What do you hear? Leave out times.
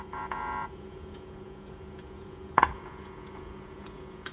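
Steady low hum from a woofer driven by a homemade TIP41/TIP42 transistor amplifier.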